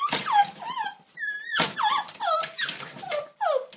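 Small dog yipping and whining excitedly while it jumps for a stocking: a rapid string of short high calls, each falling in pitch, with one longer steady whine about one and a half seconds in.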